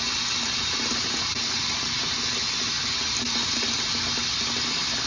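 Bathroom sink faucet running steadily, its stream splashing into water that has pooled in the plugged basin.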